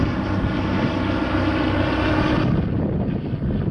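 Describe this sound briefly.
A de Havilland DH.89 Dragon Rapide biplane's twin six-cylinder inverted inline piston engines and propellers droning steadily as it flies overhead.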